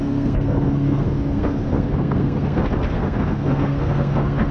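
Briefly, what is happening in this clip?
Motorboat engine running steadily while underway, a low two-note hum over rushing water and wind on the microphone.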